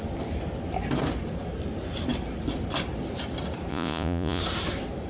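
Plastic DVD cases being handled and set down on a shelf: a few sharp clacks and knocks spaced about a second apart, then a brief scraping slide near the end, over a steady low background hum.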